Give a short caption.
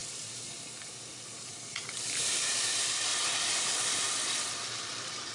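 Beef and chickpeas sizzling in hot oil in an aluminium pot while a spoon stirs them and clicks against the pot's metal side.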